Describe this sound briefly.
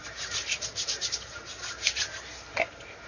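Hands rubbing lotion into the skin: faint, soft rubbing strokes.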